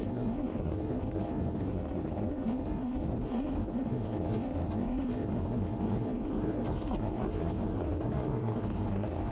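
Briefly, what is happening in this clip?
Mazda RX-8 cabin at motorway cruise: the steady hum of its twin-rotor rotary engine over tyre and road rumble. The engine's held tone creeps slightly higher.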